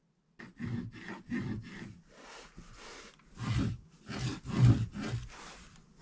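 Pencil scratching marking lines on a wooden block along a square: a run of short scratchy strokes, about three a second, loudest near the middle.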